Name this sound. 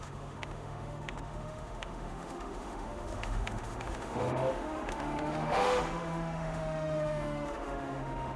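car engine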